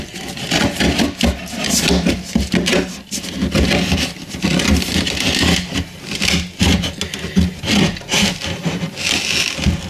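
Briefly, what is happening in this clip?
Glued-down MDF model railway platform being prised off the baseboard with a flat blade: irregular scraping, creaking and cracking of wood and glue giving way.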